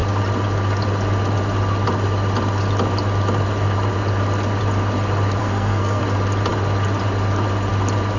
Tehran Province, Tehran, District, No. 1، W Zartosht St, Iran - An air cooler on the rooftop